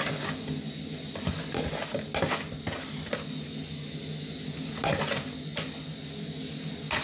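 A spoon stirring a thick millet and cassava flour paste in a bowl, with scattered sharp knocks and clinks as it strikes the bowl's side, in small clusters about two, five and seven seconds in.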